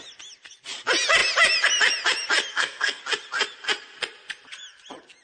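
Laughter: a long run of quick, high-pitched laugh bursts, about five a second, starting about half a second in and fading out near the end.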